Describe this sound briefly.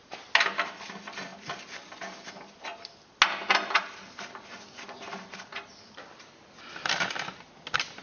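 Socket wrench working the bolts of a Ford Ranger's underbody skid plate: metallic clicking and clinking.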